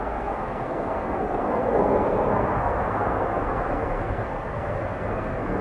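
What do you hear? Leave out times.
Airbus A400M's four turboprop engines running as the aircraft lands and rolls down the runway.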